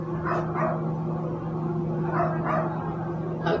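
A dog barking in the background: two short barks, then two more about two seconds later, over a steady low hum. A sharp click comes near the end.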